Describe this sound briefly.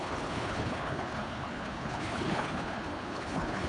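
Ocean surf rushing and washing.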